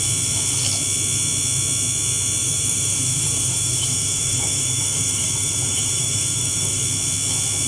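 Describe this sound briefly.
Small liquid-circulation pump running steadily, its water churning and bubbling in a plastic bucket, with a low hum and several steady high-pitched tones.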